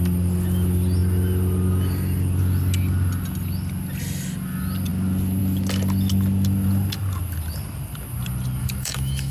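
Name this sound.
motor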